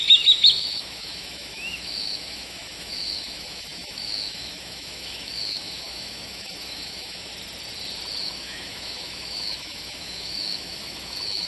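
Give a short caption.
Natural bush ambience.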